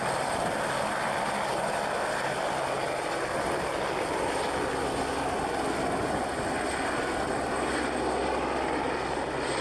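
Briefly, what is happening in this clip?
Airbus H125 (AS350 B3e) helicopter running, a steady, continuous turbine-and-rotor noise.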